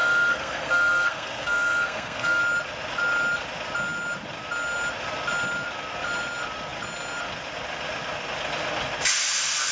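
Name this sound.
reversing alarm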